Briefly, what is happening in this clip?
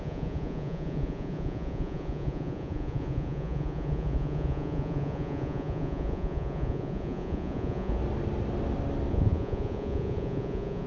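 A car driving along: a steady low engine drone over road noise.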